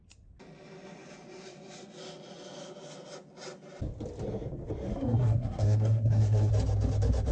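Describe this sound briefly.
Knife cutting through foil-faced polyiso foam insulation board in quick scratching, sawing strokes.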